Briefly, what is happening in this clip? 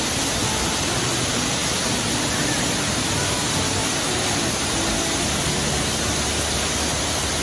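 Nunobiki Falls' Ontaki (male falls) crashing into its plunge pool: a loud, steady rush of falling water.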